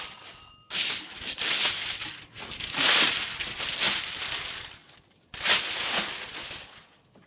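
Gift-wrapping paper being torn and crumpled off a large painted canvas, in several long rips that die away near the end.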